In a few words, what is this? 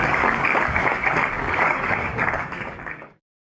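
applause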